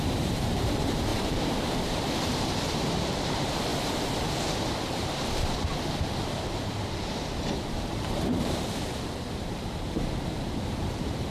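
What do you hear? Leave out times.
Hurricane surf and storm-surge water rushing and foaming around beach-house pilings and through a flooded space under a house, a loud even wash with a few sharp knocks.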